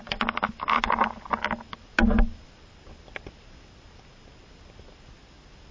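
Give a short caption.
Clusters of sharp clicks and knocks, muffled as heard by a camera underwater below the ice. There are three runs of rapid tapping.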